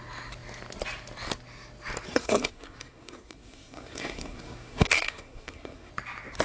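Close handling noise on a phone's microphone as a baby grabs the phone: irregular clicks, knocks and rubbing, with a sharp knock about four and a half seconds in.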